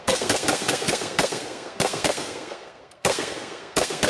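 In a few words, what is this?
rifle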